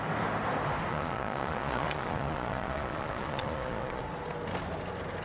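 BMW E21 323i straight-six engine running at a steady cruise, with wind and road noise rushing into the open-topped cabin. A faint whine dips in pitch through the middle and rises again near the end.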